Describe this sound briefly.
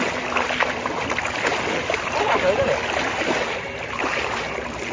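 Water sloshing and splashing as a man wades knee-deep through a shallow pond beside a gill net.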